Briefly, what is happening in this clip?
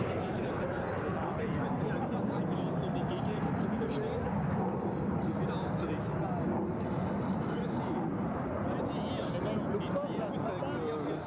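Jet engine noise from a pair of Sukhoi Su-22 fighter-bombers flying a display pass.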